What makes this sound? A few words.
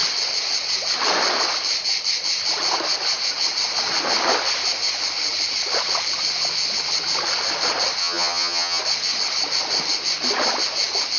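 waves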